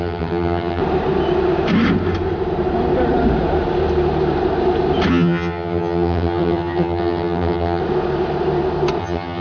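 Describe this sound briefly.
Ultra4 off-road race car's engine idling steadily, heard from inside the cockpit.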